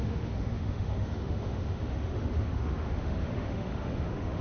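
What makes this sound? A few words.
traffic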